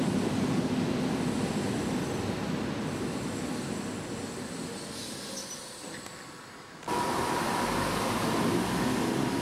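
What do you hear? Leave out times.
EN57 electric multiple unit running, heard from an open window: a steady rush of wheels on rail mixed with wind on the microphone, fading as the train slows.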